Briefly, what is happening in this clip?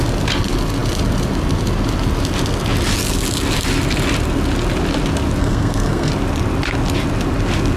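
Food sizzling and crackling on a hot griddle.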